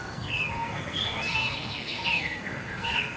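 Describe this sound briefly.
Several wild birds singing at once in a mixed chorus of chirps, trills and whistled phrases.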